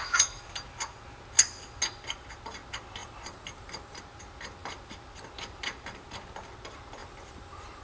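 Light metallic ticking as steel lug nuts are run onto the drive shaft hub's studs, a few louder clicks in the first two seconds, then softer, irregular ticks that thin out.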